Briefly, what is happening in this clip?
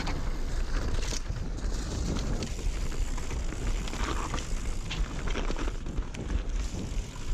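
Mountain bike ridden fast down a dirt forest trail, recorded by the onboard camera: wind rushes over the microphone while the tyres run over dirt and twigs and the bike clatters over bumps.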